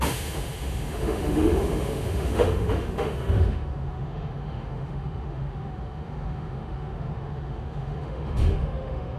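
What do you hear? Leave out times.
Hokuso 7300-series commuter train standing at a station.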